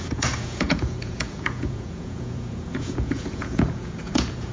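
Toggle switches on a model-train power pack clicking as they are flipped: a sharp click about half a second in and another a little past four seconds, with softer ticks between. The later click is the accidentally bumped momentum switch being set back.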